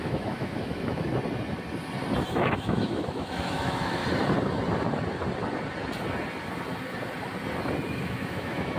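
High-pressure water jet from a flushing truck's hose lance spraying onto pavement and a concrete base, steady and loud, over the continuous running of the truck's engine and pump.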